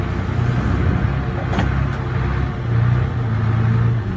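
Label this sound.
diesel engine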